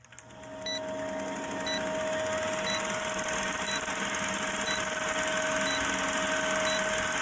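Vintage film-countdown effect: a film projector running with a steady hum and fast rattle, and a short high beep once a second, seven in all. It ends in a sharp click and cuts off suddenly near the end.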